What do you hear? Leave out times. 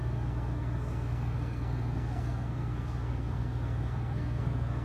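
ET127-series electric multiple unit departing: a steady low hum while it stands.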